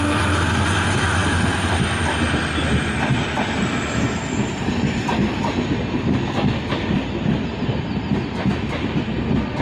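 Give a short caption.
Indian Railways passenger coaches rolling past as the express pulls out of the station, their wheels clicking over the rail joints in a steady, repeating clickety-clack over a continuous rumble.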